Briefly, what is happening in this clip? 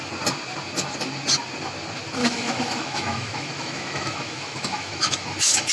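A flat metal spatula scraping and stirring in an aluminium pot of onion paste frying in oil. A few light taps come early.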